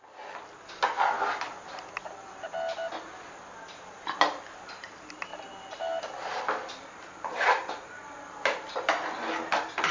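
Scattered light clinks and knocks of crockery and utensils at irregular times, starting about half a second in.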